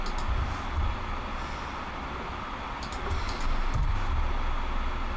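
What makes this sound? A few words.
computer mouse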